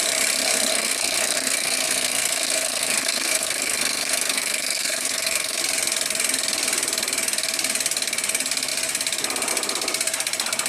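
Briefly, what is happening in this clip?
Freewheel on a bicycle's rear wheel ticking rapidly as the wheel spins freely, its pawls clicking over the ratchet.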